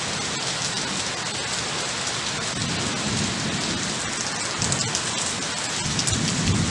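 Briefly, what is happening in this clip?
Steady rain falling, a constant hiss.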